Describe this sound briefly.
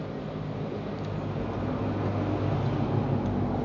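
A motor vehicle passing by.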